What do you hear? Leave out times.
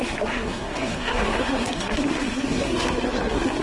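Mountain bike riding down a dirt singletrack: tyres rolling over dirt and rock with a constant rattle, and frequent clicks and knocks from the bike over bumps, over a steady hum.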